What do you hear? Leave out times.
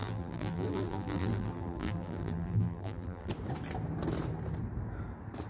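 Wheeled suitcases rolling across the floor with a low drone, amid footsteps and small clicks and rattles.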